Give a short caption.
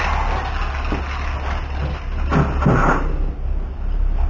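Angle grinder spinning down.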